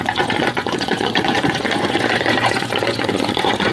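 A flock of Muscovy ducks dabbling their bills in a shallow bowl of water, making a dense, irregular run of small splashes and clicks.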